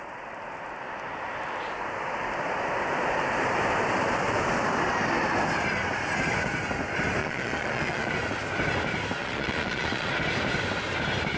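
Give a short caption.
EP20 electric locomotive and its passenger train passing at speed.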